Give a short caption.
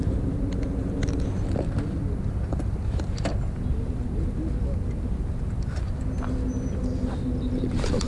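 An engine droning at a steady low pitch that wavers slightly, over a constant low rumble.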